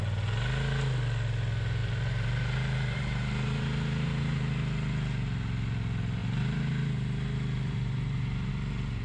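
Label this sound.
UTV engine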